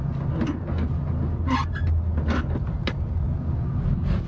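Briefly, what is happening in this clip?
Forklift engine running steadily with a low rumble as it works slowly toward the flatbed, with scattered knocks and clanks.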